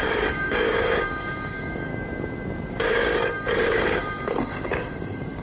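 Landline telephone ringing in the classic double ring, two ring-ring cycles about three seconds apart. A couple of sharp clicks follow near the end.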